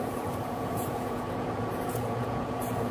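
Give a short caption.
Steady hum and hiss from a pot of chicken in broth heating on an electric cooktop, with a few faint ticks.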